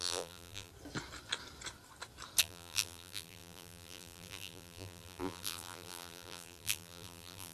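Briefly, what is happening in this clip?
A person eating rice and fried rohu fish curry by hand, close to the microphone: steady chewing and wet mouth sounds with many sharp, irregular crunches.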